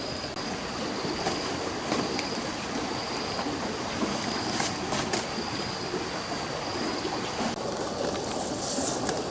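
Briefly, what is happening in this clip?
Open wood fire burning under bamboo cooking tubes.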